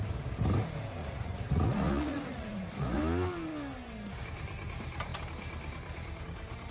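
Motorcycle engine revved several times: two short blips, then two bigger revs that rise and fall steeply in pitch about one and a half and three and a half seconds in, before it settles back to a steady idle.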